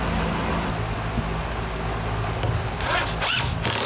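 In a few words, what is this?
cordless drill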